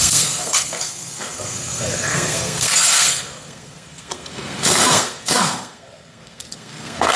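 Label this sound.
metal tools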